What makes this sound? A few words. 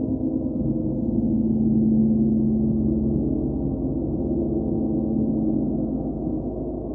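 gong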